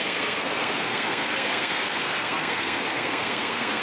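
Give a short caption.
Waterfall cascading over rocky steps: a steady rush of white water splashing over stones. Its tone shifts abruptly a few times.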